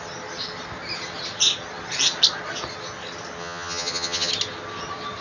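Lovebirds chirping: a few sharp, high chirps, then a quick chattering run of about ten short notes lasting under a second.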